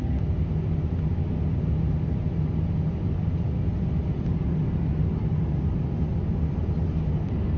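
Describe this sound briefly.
Cabin noise of an Airbus A350-900 climbing after takeoff: a loud, steady low rumble from its Rolls-Royce Trent XWB engines and the airflow.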